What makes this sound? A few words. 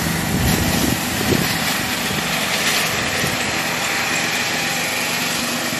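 engine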